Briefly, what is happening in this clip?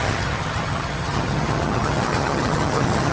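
Ocean waves washing on a shore.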